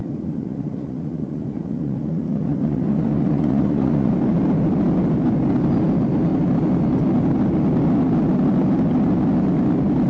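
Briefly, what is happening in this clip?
Boeing 767-300ER's jet engines heard from inside the cabin behind the wing, spooling up to takeoff power.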